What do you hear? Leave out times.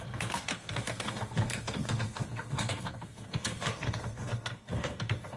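A basset hound rooting with its head inside a plastic bag, the bag crinkling and rustling in rapid irregular clicks, with short pauses now and then as the dog stops moving.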